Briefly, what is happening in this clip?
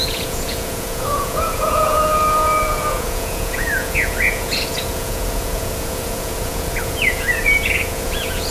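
Birds calling: three short bursts of quick, high chirping notes.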